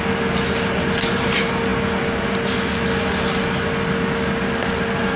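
Filleting knife cutting a pollack fillet away from its belly bones on a plastic cutting board: a few soft clicks and scrapes, the sharpest about one and a half seconds in, over a steady low hum.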